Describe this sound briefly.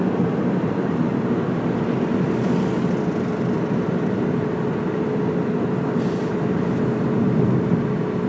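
Road noise inside a moving car: a steady rumble of tyres on fresh asphalt and the engine, with a faint steady hum through much of the first two-thirds and a few light clicks.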